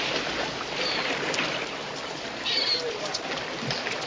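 Even wash of pool water as a diver in a wetsuit swims underwater, with a couple of faint short chirps about a second in and near three seconds.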